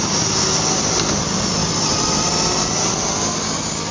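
Motorcycle engine running at road speed with wind rush, heard from a camera mounted on the bike. The engine note holds fairly steady and begins to fade near the end.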